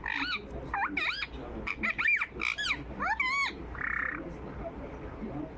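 Rose-ringed (Indian ringneck) parakeet chattering: a quick run of short chirps that swoop up and down in pitch, with a brief harsher rasp about four seconds in.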